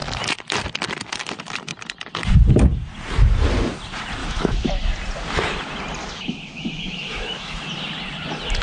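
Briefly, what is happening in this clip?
Clicks, knocks and rustling from fishing tackle and a rod being handled in a fishing kayak.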